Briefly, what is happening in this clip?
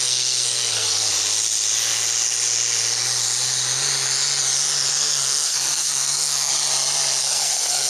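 Turbocharged diesel hot farm pulling tractor at full power hauling the weight sled, a steady high-pitched turbo whine over the engine's note.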